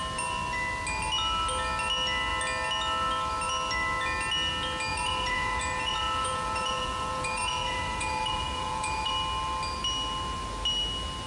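Koshi wind chime ringing softly, its tuned rods struck at random so that clear, sustained notes of a few fixed pitches overlap, with two or three new notes a second.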